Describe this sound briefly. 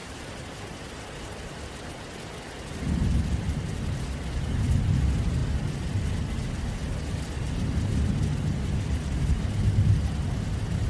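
Heavy rain falling steadily as an even hiss.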